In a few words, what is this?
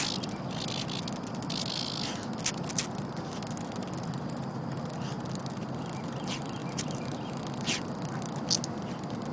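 cicada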